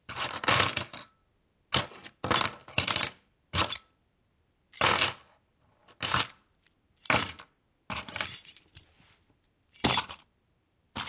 metal keys
A bunch of keys, with some big iron ones included, being grabbed and thrown on a counter. First plain counter and then with a newspaper in between.